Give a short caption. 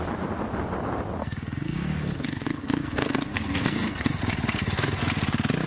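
Enduro dirt-bike engines revving and accelerating over rough trail, their pitch rising and falling with the throttle as one bike after another passes.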